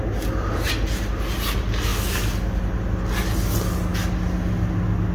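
Room tone under a car on a workshop lift: a steady low hum, with faint scattered rustles and scuffs.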